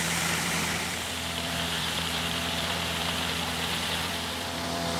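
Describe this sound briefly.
Finn bark blower truck running at full throttle, its John Deere diesel driving the blower: a steady, loud engine-and-blower drone with a strong rush of air and mulch through the hose.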